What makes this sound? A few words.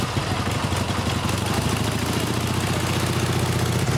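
tractor engine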